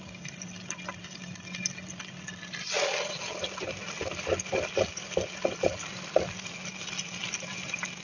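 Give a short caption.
Carrot and egg patties shallow-frying in a little oil in a nonstick pan, a low steady sizzle with fine crackling over a faint steady hum.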